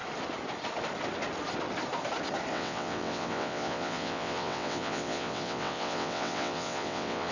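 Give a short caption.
Steam-hauled train running along the line, the carriage wheels clattering over the rail joints in a steady rumble.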